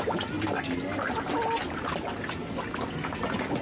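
Pond water splashing and sloshing as catfish thrash at the surface feeding on maggots: a run of small, irregular splashes.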